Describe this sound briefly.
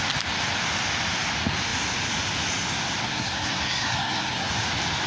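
A steady, even rushing noise, with no clear event standing out.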